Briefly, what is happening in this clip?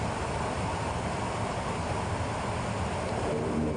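Saab 2000's Rolls-Royce AE 2100 turboprop and six-blade propeller running at taxi power, heard from inside the cabin as a steady drone.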